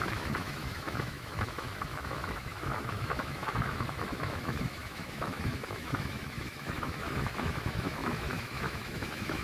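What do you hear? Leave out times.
Sea waves breaking and washing on a beach, a steady rushing surf, with wind buffeting the microphone.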